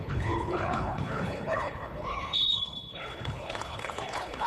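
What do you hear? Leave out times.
Youth basketball game in an echoing gym: a basketball dribbling on the hardwood floor, sneakers squeaking, and spectators talking throughout.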